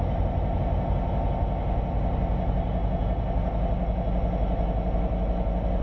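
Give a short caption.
Diesel locomotive engine running steadily.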